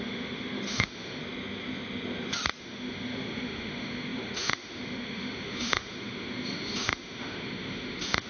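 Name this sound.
cold welder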